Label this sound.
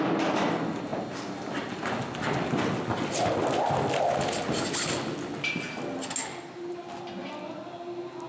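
cattle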